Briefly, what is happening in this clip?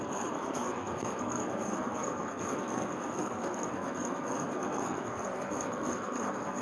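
A steady, high-pitched cricket trill over constant room hiss.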